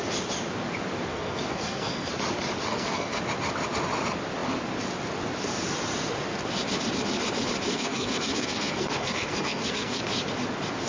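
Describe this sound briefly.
Graphite pencil drawing on paper: light scratching strokes.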